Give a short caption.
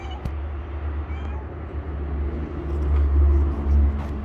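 Calico stray cat meowing.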